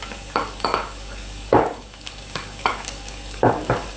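Spatula scraping and tapping against a non-stick electric frying pan while minced garlic is stirred in oil, about eight sharp strokes at uneven intervals, the loudest a little before halfway, over a faint sizzle.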